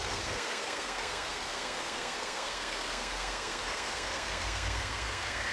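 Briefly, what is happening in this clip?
Steady rushing of falling water, with a few faint short chirps now and then.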